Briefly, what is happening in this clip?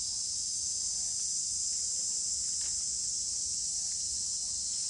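A steady, high-pitched chorus of insects droning without a break, with a few faint short chirps beneath it.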